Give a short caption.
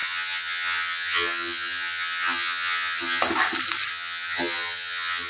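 Sliced okra and onions frying with a steady sizzle in a terracotta clay pot, stirred with a steel spoon that scrapes and knocks against the pot again and again.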